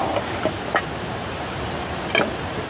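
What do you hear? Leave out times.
A handful of short, sharp knocks and clicks, about five, over a steady background hiss.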